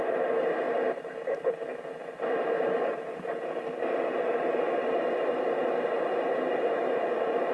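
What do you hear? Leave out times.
Yaesu FT-991A transceiver's speaker hissing with FM static on the ISS repeater downlink, no station coming through.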